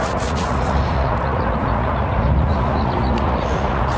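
Steady outdoor background noise with a low rumble, like wind on the microphone; no distinct events stand out.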